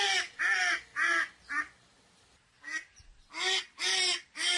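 Duck quacking: a run of four loud quacks, a short lull with a couple of soft calls, then another run of quacks.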